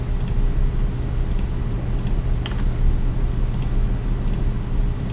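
Scattered, faint clicks of a computer mouse, about eight spread unevenly, over a steady low electrical hum.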